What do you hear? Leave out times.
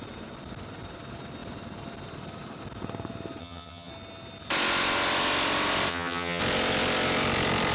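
UH-1Y Venom helicopter heard from inside its open cabin: loud rotor, turbine and wind noise.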